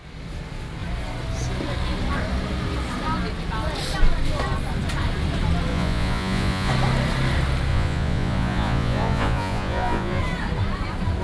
Zhongshan Rd., Toufen City - vendors peddling
vendors peddling, Traditional Markets area, traffic sound, Binaural recordings, Sony PCM D100+ Soundman OKM II
Miaoli County, Taiwan, 30 August, 10:24